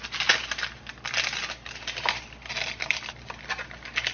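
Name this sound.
frying pan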